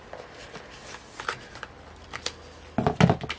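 Hands rummaging in a bag to take out a small card reader: scattered light clicks and rustles, with a louder burst of handling noise about two and a half seconds in.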